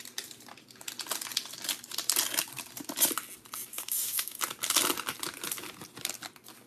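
A foil trading card pack being torn open and crinkled in the hands. The crinkling crackles for several seconds and dies down near the end.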